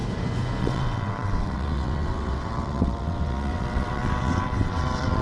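Steady engine drone heard from inside a moving car: a low rumble under a hum of evenly spaced tones, with a light knock about two and a half seconds in.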